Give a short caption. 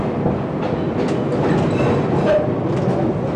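Chicago L rapid transit train running on the elevated Loop structure, heard from the front of the car. A steady rumble carries wheels clicking over rail joints and switches, with a few brief wheel squeals.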